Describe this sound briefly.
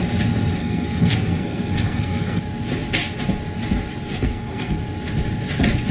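Soft thumps and fabric rustling from feet wrapped in a cotton pillowcase moving across carpet.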